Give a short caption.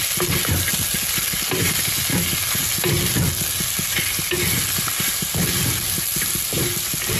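Mutton, potatoes and ginger-garlic paste sizzling in hot oil in a heavy black kadai while a spatula stirs them, with uneven scraping and knocking of the spatula against the pan.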